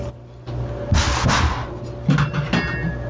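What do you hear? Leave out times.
Handling noises: scattered sharp clicks and knocks.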